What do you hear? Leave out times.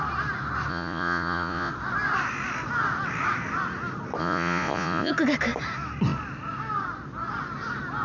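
A flock of crows cawing.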